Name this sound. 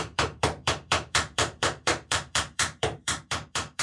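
hammer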